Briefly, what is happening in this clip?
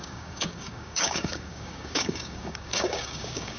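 Steel ice chisel striking and chipping the ice at an ice-fishing hole.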